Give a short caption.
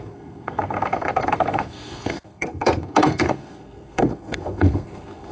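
Sharp clicks and clacks from an LGA1150 CPU socket on a motherboard: the metal load plate and retention lever being worked as a processor is set in and clamped down, with soft handling rustle in between.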